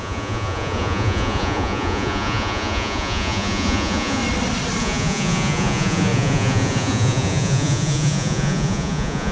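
Airplane passing overhead: a rushing engine drone that grows louder through the middle and later part, with a slowly sweeping, phasing character.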